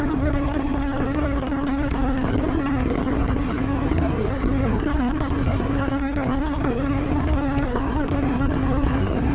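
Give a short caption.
AXN Floater Jet RC plane's electric motor and propeller running steadily in flight, a constant-pitch drone heard through the onboard camera, over loud wind rush across the airframe.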